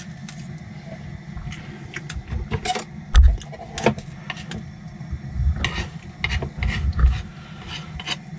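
Kitchen utensils tapping and scraping at a frying pan during cooking: scattered light clicks and rubs, with one sharper knock about three and a half seconds in.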